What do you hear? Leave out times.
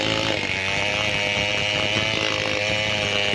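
Stihl 070 two-stroke chainsaw running at high revs while cutting through a large mahogany trunk.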